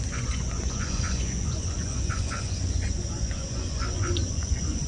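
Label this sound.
animal calls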